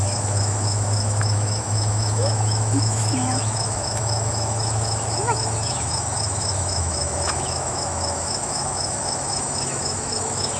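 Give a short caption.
Crickets and other insects chirring in the grass.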